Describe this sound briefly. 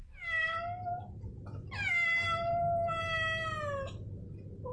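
Male cat yowling.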